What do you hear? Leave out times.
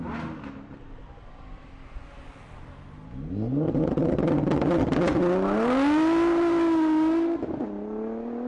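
Loud car exhaust as a car accelerates hard. After a low rumble.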